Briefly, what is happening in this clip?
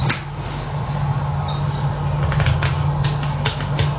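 Light clicks and taps of a felt-tip marker and small metal parts being handled on a tin can, over a steady low hum.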